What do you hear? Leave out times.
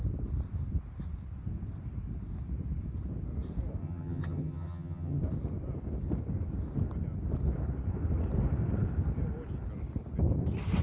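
Wind buffeting the camera's microphone as a steady low rumble.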